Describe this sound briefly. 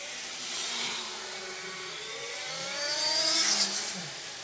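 A motor vehicle driving past, its engine note growing louder and rising.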